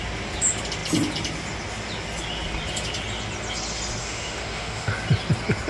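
Songbird chirps and trills from a bird-feeder video playing through a TV's speakers, scattered high calls over a steady hiss. A quick run of short low sounds comes about four and a half to five and a half seconds in.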